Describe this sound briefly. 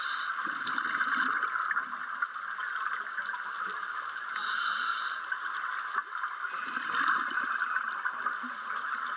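Underwater camera sound.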